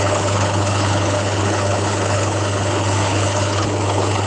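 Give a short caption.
Milling machine spindle running while a drill bores through a steel clamp for an M8 tapped hole: a steady motor hum throughout, with several stretches of higher-pitched cutting noise as the bit works into the metal.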